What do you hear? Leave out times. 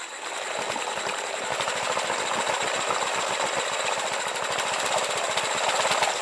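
Electric drill running a wire mixing paddle through a tub of raw eggs, whisking them to a froth: a steady high motor whine over the churning eggs.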